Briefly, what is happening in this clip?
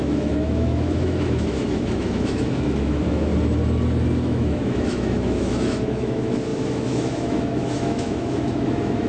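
Scania OmniCity city bus heard from inside the cabin.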